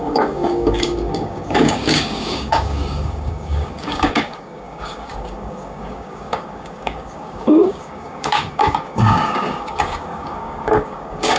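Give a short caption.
Clicks, knocks and rattles of a Specna Arms E-14 airsoft rifle's parts being handled and pulled apart, irregular.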